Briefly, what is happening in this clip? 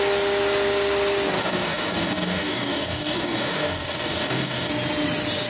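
Bosch table saw running with a steady whine.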